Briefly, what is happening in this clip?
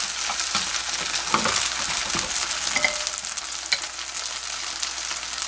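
Kimchi pancakes sizzling in plenty of oil in a nonstick frying pan: a steady high hiss.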